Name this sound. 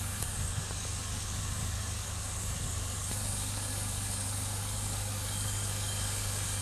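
car engine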